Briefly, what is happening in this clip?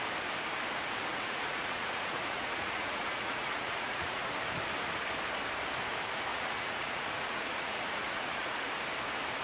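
Steady rushing of water at an Erie Canal lock, an even hiss with no break.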